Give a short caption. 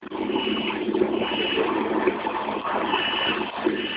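Steady outdoor rumble of idling emergency vehicles.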